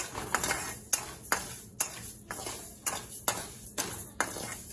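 Metal ladle scraping and clinking against an aluminium kadai as raw rice is stirred and roasted in it, about two ringing knocks a second.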